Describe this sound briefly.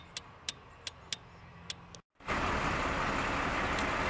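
A string of about seven sharp cracks over a quiet background.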